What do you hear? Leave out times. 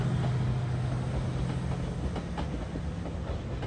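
The JR Kyushu Seven Stars cruise train pulls away and recedes, its wheels clicking over the rail joints.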